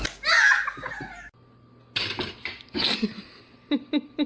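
A loud, high-pitched cry about half a second in, then after a short gap a person laughing in four quick bursts near the end.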